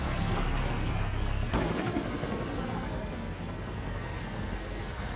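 Steady low rumble of idling vehicle engines in stopped traffic, heard from inside a car cabin, with a brief thump a little under two seconds in.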